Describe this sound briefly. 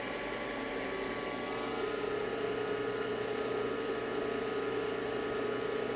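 A few sharp clicks and knocks of the milling machine being handled and set.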